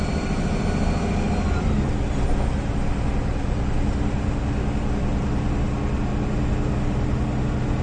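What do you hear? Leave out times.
MAN Lion's City A20 NL city bus under way, heard from inside the cabin at the rear.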